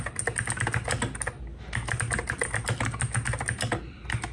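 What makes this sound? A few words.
mechanical keyboard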